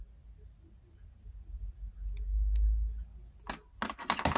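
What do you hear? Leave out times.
Scissors snipping paper in a few sharp clicks, with handling thumps on the table.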